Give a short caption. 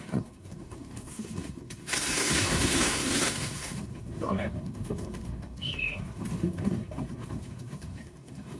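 Tippler pigeons cooing in the loft, with scattered knocks and shuffles on the woodwork.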